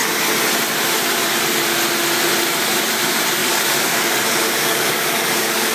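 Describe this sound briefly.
Claas Lexion 600 combine harvester running steadily under load while harvesting and unloading wheat, a dense machine drone with engine tones that grows gradually louder.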